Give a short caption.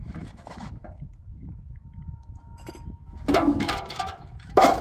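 Pick striking stony ground over and over, loosening rock and earth with short knocks and clinks.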